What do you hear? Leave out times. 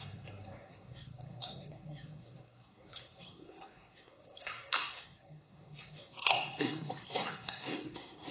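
A person chewing and biting mouthfuls of spicy instant noodle soup close to the microphone, with many short wet smacks and clicks.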